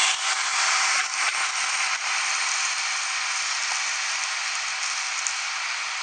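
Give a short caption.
2008 GMC Sierra 2500HD diesel pickup towing a fifth-wheel camper, passing close and pulling away.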